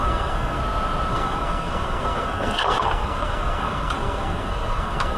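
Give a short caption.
Metal clanks and light clicks from a windshield wiper linkage assembly being handled on a metal workbench.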